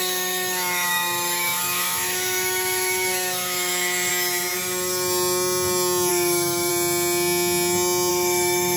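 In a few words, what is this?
angle grinder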